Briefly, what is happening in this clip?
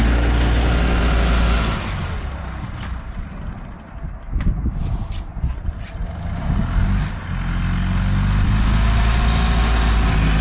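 Gas golf cart engine running hard as the cart drives through snow.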